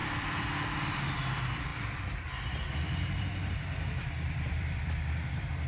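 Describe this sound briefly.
1988 Mustang GT's 5.0-litre small-block Ford V8, on Holley Terminator X fuel injection with long-tube headers and Mac mufflers, idling just after a cold start.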